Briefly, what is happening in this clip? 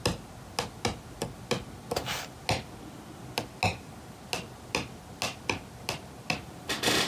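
Tip of a Sakura Gelly Roll Soufflé gel pen tapping down onto thin black cardboard as white dots are dabbed on.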